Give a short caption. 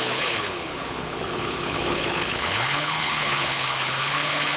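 Stihl chainsaw cutting through firewood logs in two passes: the engine's pitch sags under load and climbs again as the chain clears the wood, with a short lower stretch between cuts.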